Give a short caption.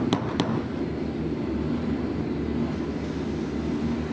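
A hammer striking a multi-pronged leather stitching chisel, punching stitch holes through leather.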